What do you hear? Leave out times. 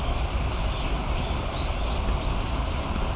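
Steady rushing outdoor background noise, like running water, broken by two abrupt cuts.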